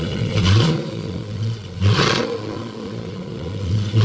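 Dodge Challenger Scat Pack's 392 Hemi V8 idling and revved three times, each throttle blip rising sharply and falling back to idle.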